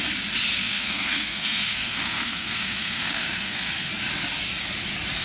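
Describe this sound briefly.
Steady loud hiss of steam blowing from the open cylinder drain cocks of the Quarry Hunslet 0-4-0 saddle tank locomotive "Maid Marian" as it rolls past.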